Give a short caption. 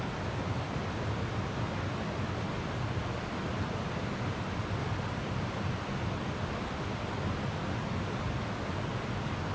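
Slow river water flowing in a steady, even rush.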